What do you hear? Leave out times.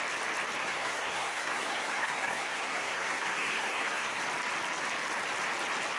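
An audience applauding at length: dense, steady clapping from many hands that never lets up.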